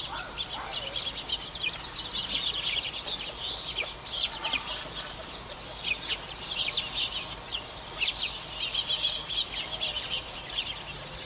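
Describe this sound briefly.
A flock of California quail feeding, giving a continual stream of short calls, many overlapping.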